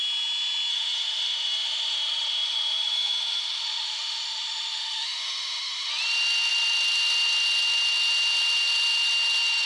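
Power drill spinning a Puch TF/SG engine's crankshaft through a socket to drive its oil pump, with a steady motor whine. The whine steps up in pitch twice, about four and a half and five and a half seconds in, and is louder after the second step.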